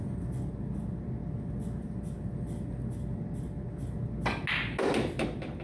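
A pool shot: the cue tip strikes the cue ball, then a sharp, loud clack of ball hitting ball about half a second later, followed by a few quick, fading knocks of balls against rail and pocket. A steady low room hum runs underneath.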